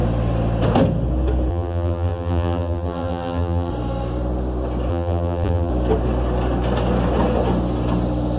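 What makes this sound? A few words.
skid steer engine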